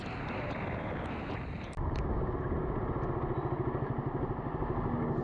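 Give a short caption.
KTM RC 200's single-cylinder engine running as the motorcycle rides at low speed through town streets, with the sound shifting suddenly several times.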